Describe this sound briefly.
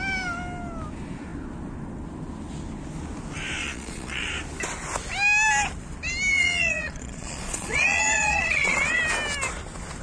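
Cats meowing.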